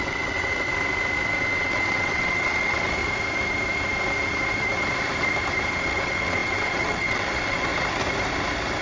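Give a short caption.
Suzuki V-Strom DL1000's V-twin engine running at a steady cruising speed, with wind and road noise and a steady high whine over it.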